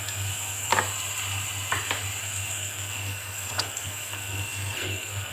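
Hands kneading wheat-flour dough in a stainless steel bowl: soft squishing with a few sharp clicks, the loudest about half a second in, over a steady background hum.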